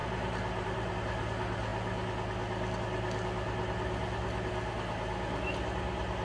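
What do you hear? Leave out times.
Medium-duty tow truck's engine idling steadily during a winch-out of a stuck box truck.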